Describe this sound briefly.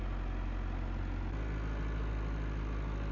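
Ursus tractor's diesel engine running close by as it hauls a trailer loaded with hay bales.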